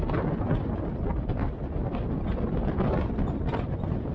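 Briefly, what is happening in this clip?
Open military-style Jeep driving along a gravel track: the engine running steadily under a dense clatter of small knocks and rattles from the body and the tyres on gravel.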